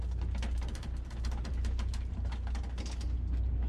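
Sounds aboard a sportfishing boat: a steady low rumble with many irregular sharp clicks and knocks over it.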